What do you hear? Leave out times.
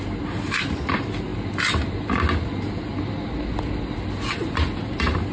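A kitchen knife cutting the crusts off slices of bread: about ten short, irregular crunches and clicks as the blade goes through the crust.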